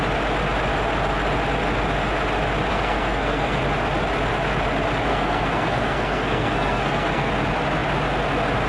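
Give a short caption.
Steady interior running noise of a rubber-tyred VAL 206 driverless metro car at constant speed: an even rumble with a low hum underneath.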